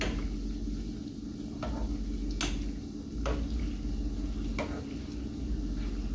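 Yeast doughnuts frying in hot oil with a low sizzle, while a metal spoon ladles oil over them and clinks against the pot about five times. A steady low hum runs underneath.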